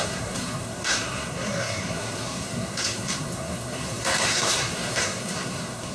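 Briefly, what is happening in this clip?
Scattered light clicks and clinks of small hard parts being handled, as when rummaging for jumper wires.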